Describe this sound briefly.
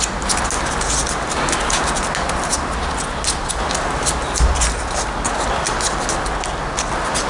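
A dollar bill being folded and creased by hand: irregular small crackles and rustles of the banknote paper over a steady background hiss.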